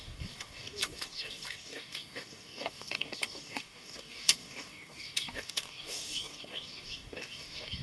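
A person eating cooked snails up close: chewing and wet mouth sounds, heavier at the start and near the end, with many small sharp clicks as the snail shells are handled and picked with a toothpick.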